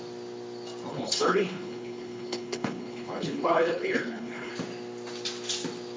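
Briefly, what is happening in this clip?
Steady electrical hum from shop equipment.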